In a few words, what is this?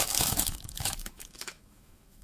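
foil wrapper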